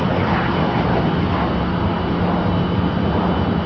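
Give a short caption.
Jet aircraft engine running with a steady drone and a low hum.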